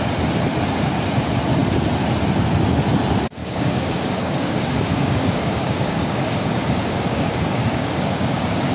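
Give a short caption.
Steady rush of flowing river water.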